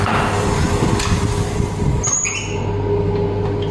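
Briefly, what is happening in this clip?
Kitchen utensils knocking against stainless steel pots and bowls.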